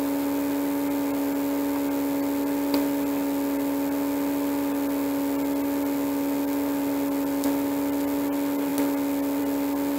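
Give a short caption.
Steady electrical hum, one low tone with fainter higher tones above it, with three faint clicks.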